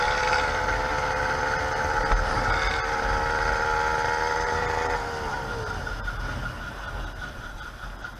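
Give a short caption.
A YD100 two-stroke motorized-bicycle engine with a window piston, running.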